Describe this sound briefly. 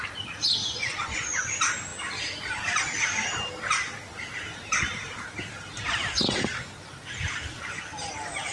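Small birds twittering faintly: many short, overlapping high chirps from several birds.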